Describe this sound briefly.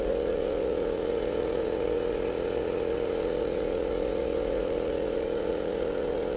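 SKAR SDR 12-inch subwoofer playing a 40 Hz test tone in free air at about 270 watts. It is pushed to its mechanical limits, so the tone comes out as a steady, distorted buzz.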